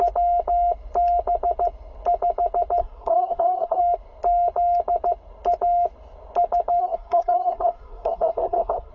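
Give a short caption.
Morse code (CW) from a Penntek TR45L transceiver: a single steady tone keyed in quick dits and dahs, in three runs with short pauses of receiver hiss between them. Sharp clicks come with many of the elements.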